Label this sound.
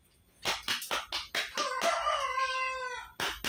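tongue clicks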